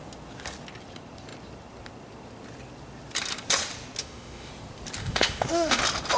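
Kick scooter on asphalt: a rush of wheel noise about halfway through, then sharp knocks and a loud clattering scrape near the end as the rider wipes out. Short yells come with it.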